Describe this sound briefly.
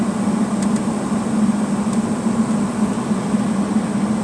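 Steady cabin noise inside a Boeing 757-232 taxiing: a low, even drone from its engines at idle thrust mixed with the hiss of the cabin air, plus a faint, thin high whine.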